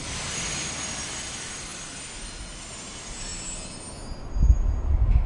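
Vintage New York City subway train pulling away, its steel wheels squealing high and hissing on the rail for about four seconds as it fades. Then a low rumbling rush of air buffets the microphone, with one louder whoosh near the end.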